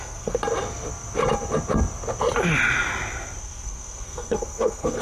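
Knife tip stabbed again and again into the lid of a tin can, a string of sharp metallic knocks with a scrape or squeal of metal now and then. Steady insect chirring goes on underneath.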